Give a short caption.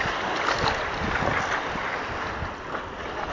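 A steady rush of wind on the microphone and water sloshing around a small board out on calm sea water.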